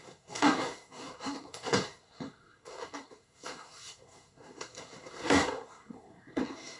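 A cardboard toy box and its packaging being handled as a doll is pulled out: scattered rustling with a few sharp knocks, the loudest about five and a half seconds in.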